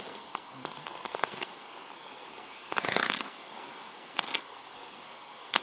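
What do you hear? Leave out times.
Handling noise as a wheelbarrow and a cement sack are moved beside a sand pile: a few short bursts of scraping and rustling among scattered light knocks.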